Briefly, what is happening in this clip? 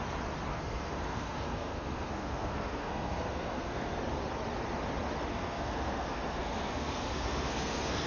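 Steady city road traffic: the continuous hum of car engines and tyres on a multi-lane road.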